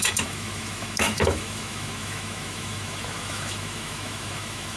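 A kitchen knife knocks a couple of times against a plastic cutting board about a second in, after a few light clicks, then a steady low hiss of a pot simmering on the stove carries on.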